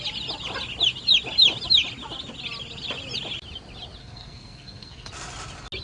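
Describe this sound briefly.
A brood of baby chicks peeping all together, a dense chorus of shrill, short, falling peeps.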